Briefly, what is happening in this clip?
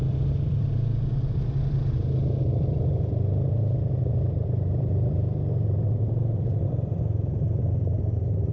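Side-by-side UTV engine running steadily as the vehicle drives along, heard from on board.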